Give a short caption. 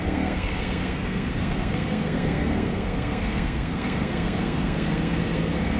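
Dual-sport motorcycle engine running under way, its pitch rising and falling as the throttle changes, over a steady rush of tyre and wind noise from riding on gravel.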